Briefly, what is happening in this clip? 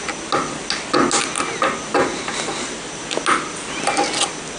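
Irregular small metallic clicks and scrapes of a pick working at the wire retaining ring on a hex driver's chuck as the ring is pried out of its groove.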